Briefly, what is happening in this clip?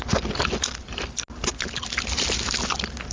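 A person biting into and chewing a soft cream-filled fruit bagel, a run of short, wet mouth clicks and squishes.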